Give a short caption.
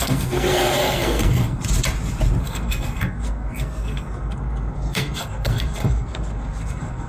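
Chocolate cereal squares pouring from a plastic bag into a ceramic bowl, a dense rapid rattle and clatter mixed with the bag crinkling.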